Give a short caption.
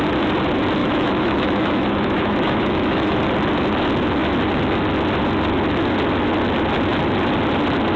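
A vehicle cruising at steady highway speed, heard on board: the engine runs at an even pitch under a loud, constant rush of wind and road noise.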